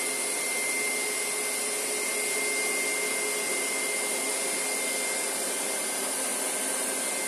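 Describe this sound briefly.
Hoover SteamVac upright carpet cleaner running steadily as it is pushed over a rug: an even motor and suction noise with a steady high whine.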